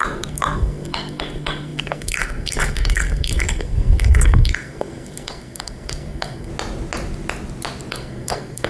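ASMR mouth sounds made close to the microphone: an irregular run of sharp tongue clicks and lip smacks, several a second, with a low rumble about two and a half to four and a half seconds in.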